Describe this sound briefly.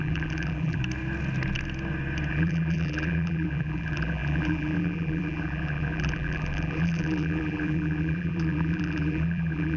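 Two-stroke Sea-Doo personal watercraft engine running at speed over the water, its pitch rising and falling with the throttle, under the rush of water and spray.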